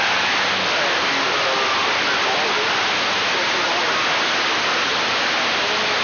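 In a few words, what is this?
CB radio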